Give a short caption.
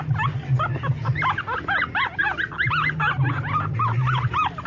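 Newborn puppies squeaking and whimpering while nursing.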